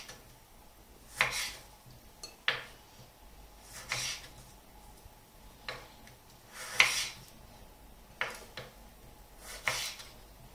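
Kitchen knife slicing cherry tomatoes on a wooden cutting board, the blade tapping the board about eight times at a slow, uneven pace.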